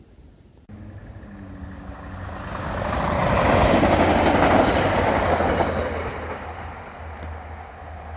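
Class 142 Pacer diesel railbus passing at speed: its underfloor diesel engine running under the wheel-on-rail noise. The sound starts abruptly about half a second in, swells to its loudest about four seconds in, then fades as the train moves away.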